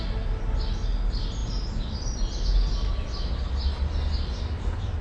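Outdoor ambience: small birds chirping in short calls, about two a second, over a low steady rumble.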